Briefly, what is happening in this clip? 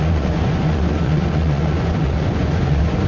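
Diesel locomotive's engine running steadily under way, heard from inside the driver's cab as a constant low hum.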